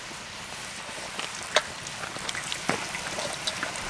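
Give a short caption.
Flour-coated chicken wings deep-frying in a wok of hot oil.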